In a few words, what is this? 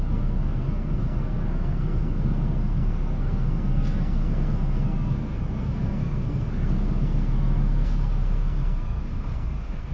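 pickup engine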